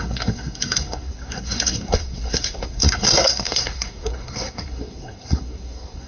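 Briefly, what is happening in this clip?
Rustling and crinkling of plastic-wrapped medical supplies and cardboard being handled in a supply box, with scattered light clicks and a few sharper knocks.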